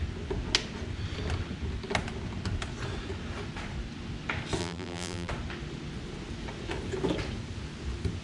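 Scattered light clicks and taps of hands handling a handlebar phone mount while tightening its clamp screw onto a motorcycle handlebar, over a low steady background rumble.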